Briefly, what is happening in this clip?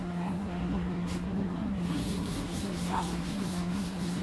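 Writing on a board.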